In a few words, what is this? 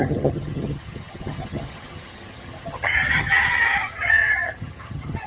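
rooster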